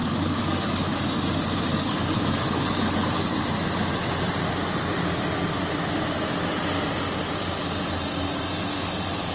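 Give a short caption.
Yanmar YH850 rice combine harvester running in the field as it cuts and threshes, a steady diesel engine drone mixed with machinery noise.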